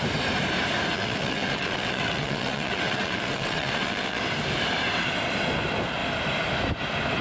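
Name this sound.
passenger train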